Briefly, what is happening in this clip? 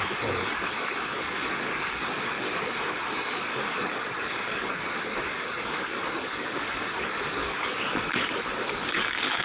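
Steady chorus of crickets chirping.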